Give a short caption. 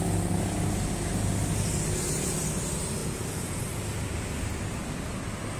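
Steady road traffic on a busy city street, cars running past.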